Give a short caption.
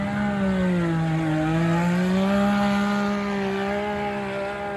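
Side-by-side UTV engine running at high revs as it plows through a mud pit, its pitch dipping and recovering under load. After a sudden cut, a side-by-side bogged down in the mud runs low, and its engine is revved in a few short bursts.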